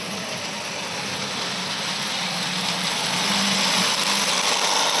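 Bing gauge 1 tinplate locomotive, converted to run on DC, running along its track with coaches at about 17 volts. Its electric motor and wheels make a steady running noise that grows louder as it approaches and is loudest about four to five seconds in as it passes.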